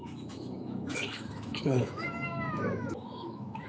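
A single drawn-out animal call, rising then falling in pitch and lasting about a second, begins about two seconds in. A short louder sound comes just before it, over faint background noise.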